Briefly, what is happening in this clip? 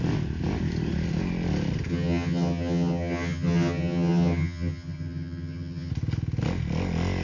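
Off-road motorcycle engines running, one steady and others revving up and down as trail bikes climb a rocky dirt trail.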